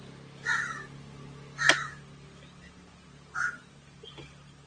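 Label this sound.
mouse click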